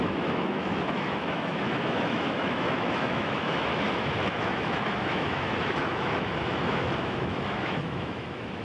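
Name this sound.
wind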